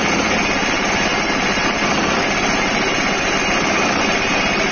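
Tractor-mounted hydraulic post-driving hammer pounding a steel crash-barrier post into the ground, a rapid, continuous hammering over the running tractor engine.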